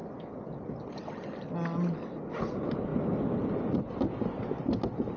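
Double-bladed kayak paddle strokes: blades dipping and pulling through the water beside the hull, with splashing and gurgling, and from about four seconds in a series of sharp knocks and splashes as the strokes go in.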